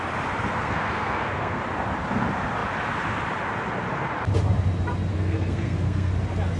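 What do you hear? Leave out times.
Steady road traffic noise.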